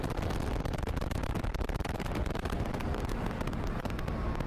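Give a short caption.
Riding noise from a Kymco KRV 180 TCS scooter: steady engine and road noise under rough, crackling wind buffeting on the microphone.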